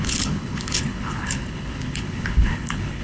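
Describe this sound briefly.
A Siberian husky chewing a lamb ear with fur: irregular sharp crunches and clicks of teeth on the chew, spaced out at uneven intervals.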